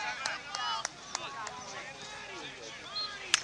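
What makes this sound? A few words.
crowd voices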